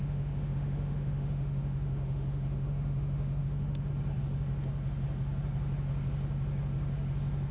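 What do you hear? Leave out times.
Land Rover engine running steadily at a low, even idle-like hum.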